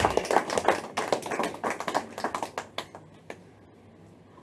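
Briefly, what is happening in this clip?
Audience applauding.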